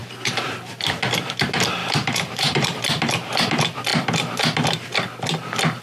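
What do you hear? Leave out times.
Hands working a steel golf shaft puller.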